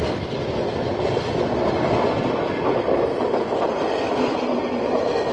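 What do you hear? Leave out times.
Red-and-grey LHB passenger coaches of an Indian Railways express rolling past at close range.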